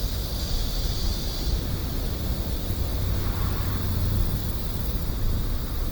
壯圍鄉永鎮村, Yilan County - Bamboo forest
Bamboo forest, Sound wave, Windbreaks, Birdsong sound, Small village, Cicadas sound
Sony PCM D50+ Soundman OKM II